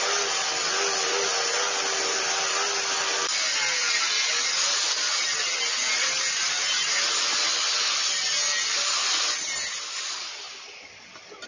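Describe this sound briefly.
Powered belt file grinding a steel gauntlet plate, throwing sparks, with a steady motor whine.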